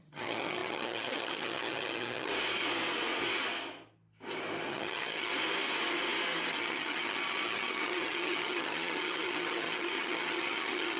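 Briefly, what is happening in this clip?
Countertop electric blender puréeing peeled guava with water.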